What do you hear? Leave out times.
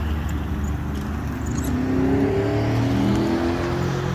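Road traffic: car engines and tyres passing on the road.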